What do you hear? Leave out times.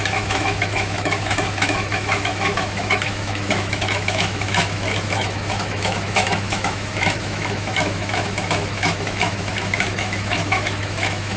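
Wire whisk beating egg yolks and liquid milk in a plastic mixing bowl: a rapid, irregular clicking of the wires against the bowl that keeps going.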